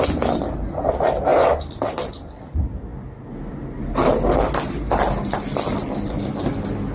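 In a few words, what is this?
cat toy bell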